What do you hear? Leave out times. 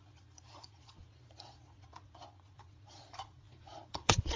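A bulldog mouthing and chewing on a ball.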